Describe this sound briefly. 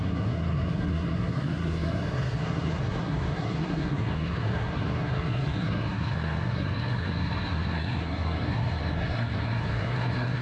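Fendt 942 Vario tractor running steadily under load as it drives an 8 m Kuhn HR 8040 power harrow, whose rotors churn through the soil.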